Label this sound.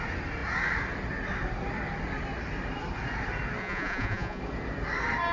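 train horn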